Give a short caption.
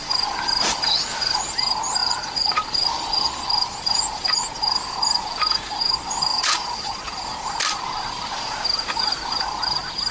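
Evening insect chorus in dry savanna: a steady, evenly pulsing high trill with many small high chirps, faint throughout.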